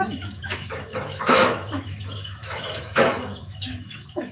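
Chicken deep-frying in a large pan of hot oil: steady bubbling and crackling, with two louder hissing spurts, about one and a half seconds in and about three seconds in.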